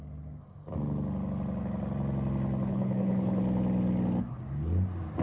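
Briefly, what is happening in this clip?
Diesel semi-truck engine brakes (Jake brakes) firing as the trucks slow, a loud, rapid barking engine note. It comes in a string of short clips that cut abruptly from one truck to the next.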